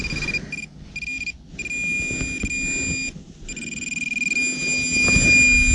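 Handheld metal-detecting pinpointer probe sounding a steady high-pitched alert tone while pushed through dug soil, cutting out briefly a few times: it is close to a metal target in the hole. Soft rustling of soil under it.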